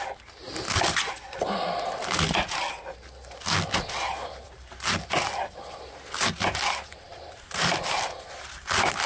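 Kitchen knife chopping a leek into pieces on a cutting board: a sharp chop about every second and a half, eight or so in all.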